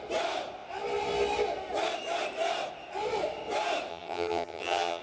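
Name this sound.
chanting group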